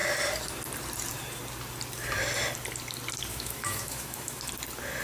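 Chopsticks and a wooden spoon stirring and lifting saucy noodles in a ceramic bowl: wet, sloppy noodle sounds with a few light clicks.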